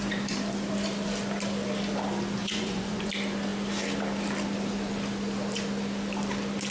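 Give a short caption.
Close-miked mukbang eating by hand.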